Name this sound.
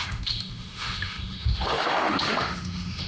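kayak paddle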